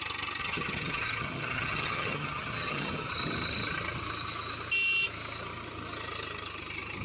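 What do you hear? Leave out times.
Swaraj 744FE tractor's three-cylinder diesel engine running under load while pulling a cultivator through wet paddy-field mud.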